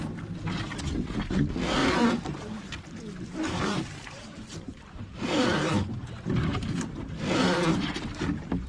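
Wooden river boat being rowed by hand, with a rough, noisy surge at each stroke about every two seconds.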